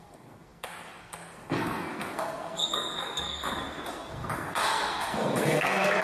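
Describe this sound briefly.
Table tennis rally: the celluloid ball clicks sharply off the paddles and table.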